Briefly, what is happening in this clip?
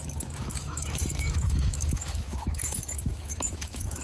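A Siberian husky and a yellow Labrador puppy tugging a rope toy between them: dog play noises with irregular scuffs and knocks of paws and rope, over a low rumble.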